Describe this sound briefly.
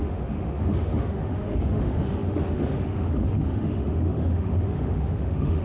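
V3A-93 articulated tram under way, heard from on board: a steady rumble of wheels on the rails and running gear, with faint clicks over the track.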